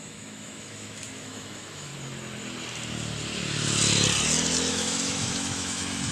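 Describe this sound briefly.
Two motor vehicles pass on a wet road.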